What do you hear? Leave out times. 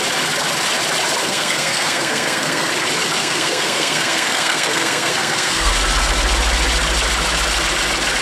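Doppstadt DH 812 LD truck-mounted wood chipper running with a steady mechanical noise.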